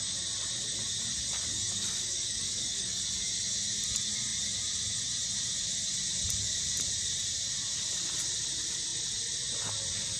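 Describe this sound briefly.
Steady, high-pitched chorus of insects in the trees, over a faint low rumble.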